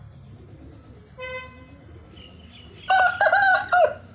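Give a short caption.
Aseel roosters crowing.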